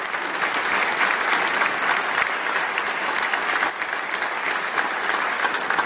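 Seated audience applauding: dense, steady clapping from many hands.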